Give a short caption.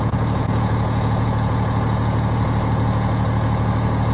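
A heavy vehicle's engine idling steadily close by, a low even hum.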